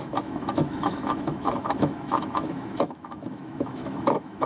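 Hand screwdriver turning and tightening the wire terminal screws of a surge protector: a string of short light clicks about three a second, with louder clicks about three seconds in and again just past four seconds in.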